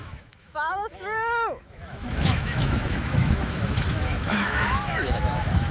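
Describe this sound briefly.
Scattered distant shouts and calls from players and spectators at a youth soccer match, over a steady low rumble.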